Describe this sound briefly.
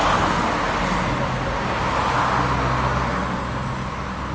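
Road traffic going by, its noise rising and fading a few times as vehicles pass.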